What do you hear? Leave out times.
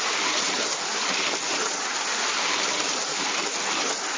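HO-scale slot cars running together on a multi-lane track under power: a steady rushing, buzzing hiss from their small electric motors, gears and pickups on the rails.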